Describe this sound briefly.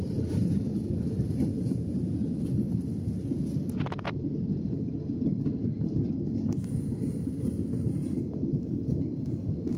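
Jet airliner at takeoff thrust, heard from inside the passenger cabin: a loud, steady low rumble of engines and runway roll through the takeoff run and lift-off into the climb.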